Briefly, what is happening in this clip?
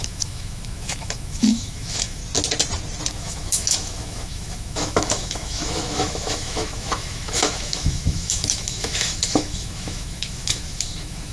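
Faux fur and a fabric lampshade being handled and worked by hand: scattered light clicks, taps and rustles at an irregular pace, with a few sharper taps.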